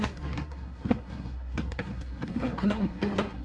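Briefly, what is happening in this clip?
Irregular knocks and clatter of a portable sewing machine's plastic carrying case being handled and its cover pulled off, with items shifting and rustling around it.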